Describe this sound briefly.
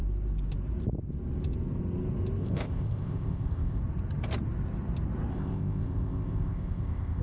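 Car interior noise while driving: a steady low engine and road rumble inside the cabin.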